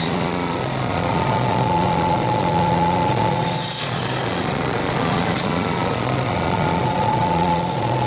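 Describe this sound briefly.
Prochem Legend SE truckmount carpet-cleaning machine running steadily: its 22 hp engine and Sutorbilt blower give a constant hum under a strong hiss.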